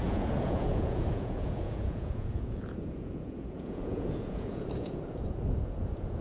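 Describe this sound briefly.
Waves breaking on a gravel beach, with wind buffeting the microphone.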